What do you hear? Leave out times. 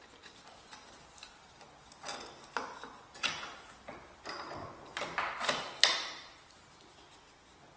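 Wooden packing blocks and a sheet-metal part clicking and knocking against the jaws of a bench vise as they are set in place and clamped.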